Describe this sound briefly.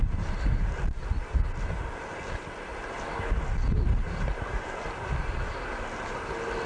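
Wind buffeting a body-worn camera's microphone in gusts.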